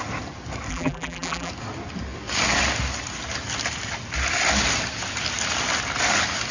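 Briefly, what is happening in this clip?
Brown kraft packing paper rustling and crinkling as hands dig through a cardboard shipping box.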